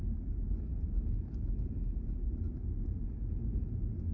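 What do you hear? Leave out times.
Car driving on an unpaved dirt road: a steady low rumble of engine and tyres, with a few short knocks from bumps in the road.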